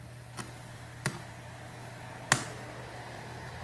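Three small sharp clicks: a small metal tool tapping and catching against the iPad Air 2's board and frame as it is pried under the main board. The last two clicks are the loudest. A faint steady low hum runs underneath.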